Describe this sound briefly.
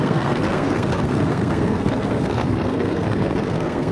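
Onboard sound of a Kawasaki Ninja 400 ridden fast: its parallel-twin engine running under load beneath heavy wind rush on the microphone.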